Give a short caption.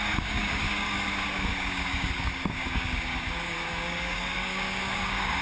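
Sport motorcycle engine running at road speed, its pitch gliding up and down with the throttle through the bends, under heavy wind rush on the microphone.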